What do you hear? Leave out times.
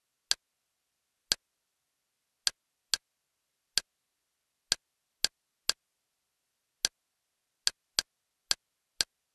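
Kodi menu navigation clicks.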